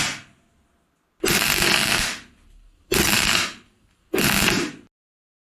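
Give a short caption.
Portable gas MIG welder, run out of shielding gas, laying short bursts of weld over a hole in a steel car bulkhead.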